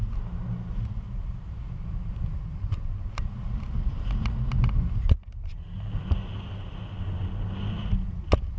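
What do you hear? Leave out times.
Wind from the flight buffeting the camera microphone on a tandem paraglider: a steady low rumble with scattered sharp clicks.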